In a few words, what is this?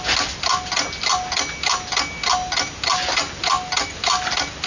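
clock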